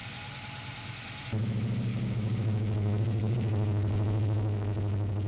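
454 cubic-inch Chevrolet V8 idling steadily with a slightly pulsing beat, freshly fitted with roller rockers and new rocker studs and running after its valve-train rebuild. About one and a half seconds in it jumps louder as it is heard at the exhaust tailpipes, then drops a little toward the end.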